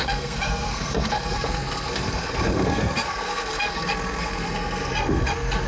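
TATA 1109 truck's diesel engine running steadily under way, heard from inside the cab, with small cab rattles and clicks. A brief louder sound about two seconds in.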